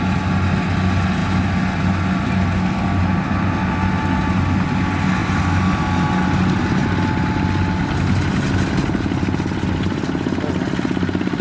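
Single-cylinder diesel engine of a Kubota RT155 walking tractor running steadily under load, a rapid even chug, its firing beat coming through more plainly near the end.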